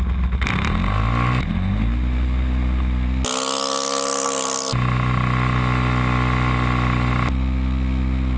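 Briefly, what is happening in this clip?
Engine of a radio-controlled model Cessna at full throttle on its takeoff run, heard loud from a camera mounted on the plane.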